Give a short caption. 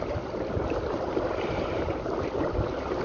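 Steady rushing and lapping of water along the hull of a small boat under way at nearly 3 knots, pushed by an electric trolling motor.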